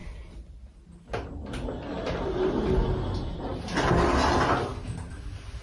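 Lift car's automatic sliding doors closing after a floor call: a click about a second in, then a rising mechanical rumble with a louder bump around three and a half seconds in, fading near the end.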